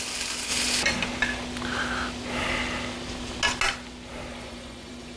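Metal tongs clinking twice against a stainless steel pan while braised cabbage is served, a little under three and a half seconds in, over a faint steady hum.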